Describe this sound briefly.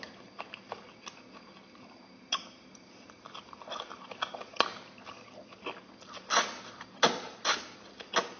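Close-up chewing of a mouthful of lo mein noodles, with irregular wet mouth smacks and sharp clicks.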